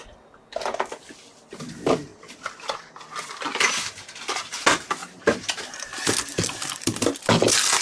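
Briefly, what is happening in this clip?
Trading-card packaging being opened by hand: cardboard and wrapper tearing and crinkling in irregular bursts, with scattered clicks and handling noises.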